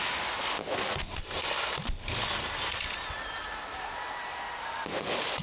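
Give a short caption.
Aerial fireworks fired from 4 to 6 inch mortars.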